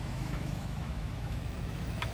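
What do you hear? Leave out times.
Road traffic: the low rumble of vehicle engines.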